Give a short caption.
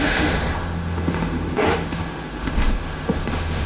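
An Axial AX10 RC rock crawler's electric motor and gearbox whirring steadily as it climbs wooden blocks.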